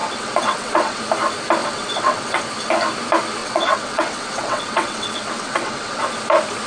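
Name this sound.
saucepan of soup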